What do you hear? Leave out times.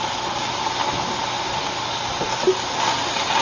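Steady low hiss with a faint high hum, broken by a few soft clicks.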